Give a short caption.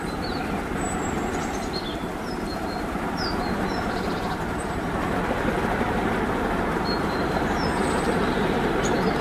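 An unseen diesel-hauled train approaching, its rumble growing steadily louder. Small birds chirp now and then above it.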